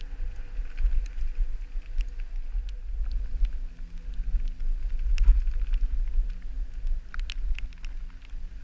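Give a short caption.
Mountain bike riding fast down a dirt singletrack: a steady low wind rumble on the microphone.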